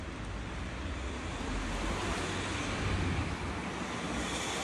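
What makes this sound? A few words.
traffic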